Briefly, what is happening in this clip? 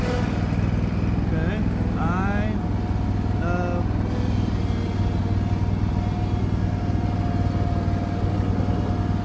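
Lawn mower engine running steadily while cutting grass, with a higher whine that comes and goes.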